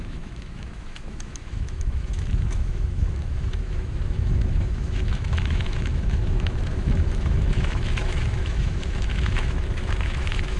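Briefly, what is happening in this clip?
Wind buffeting a helmet-mounted camera's microphone as a mountain bike rolls along a forest track, with crackling from the tyres on gravel and rattles from the bike.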